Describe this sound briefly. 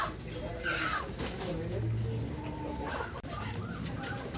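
Chickens clucking in wire poultry cages.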